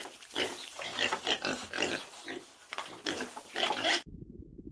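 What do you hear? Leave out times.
A group of piglets grunting and squealing in quick, irregular calls.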